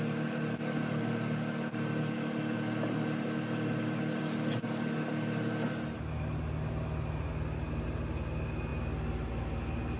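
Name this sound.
machine hum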